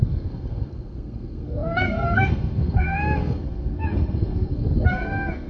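Cat meowing four times: a longer rising meow about one and a half seconds in, then three shorter meows about a second apart.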